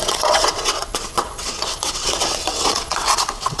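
Cardstock rustling and crinkling in the hands as a paper liner piece is pushed down inside a folded paper box, with a few small sharp clicks of paper against paper.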